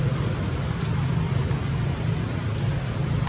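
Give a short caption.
A steady low rumble with an even hiss above it and a few faint ticks.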